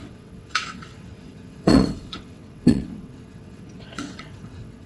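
A metal spoon and kitchen containers clinking while sugar is spooned into a glass mixing bowl of flour: about five short, sharp clinks, the loudest two near the middle, a second apart.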